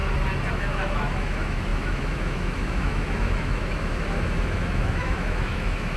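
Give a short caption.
Steady background ambience of people talking and vehicle traffic.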